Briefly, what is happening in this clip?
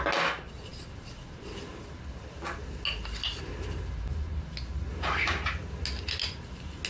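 Small metal hardware clinking and wooden parts knocking on a workbench top as a small wooden jig is handled.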